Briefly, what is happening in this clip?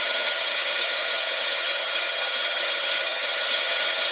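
Electric scroll saw motor coming up to speed.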